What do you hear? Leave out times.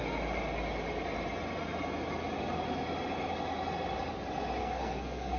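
Radio-controlled model trucks running with sound modules that play a diesel truck engine, a steady low rumble.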